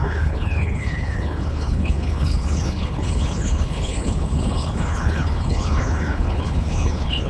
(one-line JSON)
{"title": "Berlin Wall of Sound, birds at Waltersdorfer Chaussee 080909", "latitude": "52.40", "longitude": "13.51", "altitude": "43", "timezone": "Europe/Berlin"}